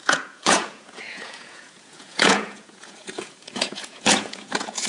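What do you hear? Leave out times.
Cardboard carton of a Kinder Surprise three-pack being torn open by hand. Sharp snaps of the card.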